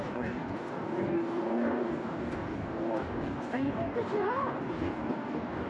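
Indistinct voices of people talking over a steady outdoor background noise.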